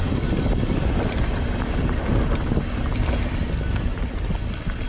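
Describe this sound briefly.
Mountain bike rolling down a rough dirt trail: a continuous rumble of tyres over dirt and rocks, with the frame and parts rattling from many small knocks.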